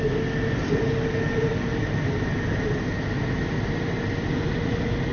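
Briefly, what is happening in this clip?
Inside a British Rail Class 455 electric multiple unit under way: the steady rumble of wheels on track under the whine of the traction motors. The whine's tones slowly rise in pitch as the train gathers speed.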